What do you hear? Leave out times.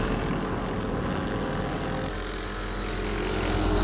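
Loud engine noise, a dense steady drone with rapid low pulsing.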